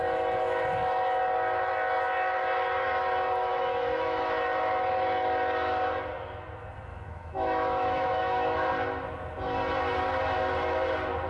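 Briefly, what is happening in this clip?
BNSF locomotive air horn sounding a chord in two long blasts.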